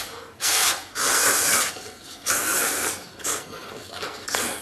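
Noodle soup being poured from the pot into a large bowl, in several short splashing pours.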